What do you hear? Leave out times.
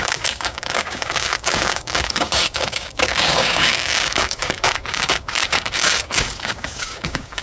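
Hands at work fitting a stove flue pipe: irregular rustling, scraping and knocks from material and tools being handled.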